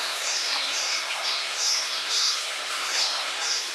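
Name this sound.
animal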